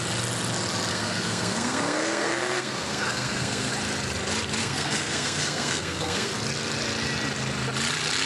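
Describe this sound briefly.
Mud-racing truck engines idling with a steady low drone and revving up now and then.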